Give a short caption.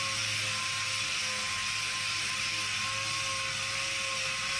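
Pneumatic random orbital sander running steadily at medium speed, a constant hiss with a steady whine, its 500-grit soft pad sanding a painted plastic car molding.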